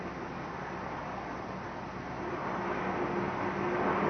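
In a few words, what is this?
jet engine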